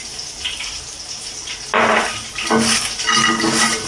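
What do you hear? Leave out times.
Seasoned french fries being tossed by hand on a ribbed glass plate: a few scrapes and clinks against the glass.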